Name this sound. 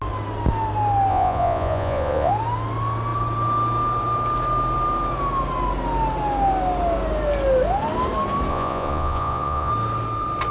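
siren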